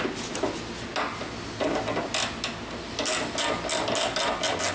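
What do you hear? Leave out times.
A wrench and pliers working the adjusting nut on a flap's spring-tension bolt: scattered metal clicks and knocks.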